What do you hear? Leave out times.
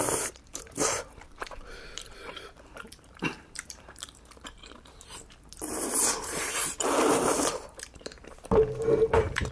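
Close-miked eating of spicy tteokbokki: wet chewing and mouth clicks, broken by a few long hissing slurps.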